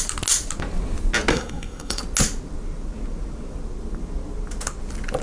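A run of sharp clicks and taps from handling small hard objects on a tabletop, about eight in the first two and a half seconds, the last with a short ring. A few fainter clicks follow near the end.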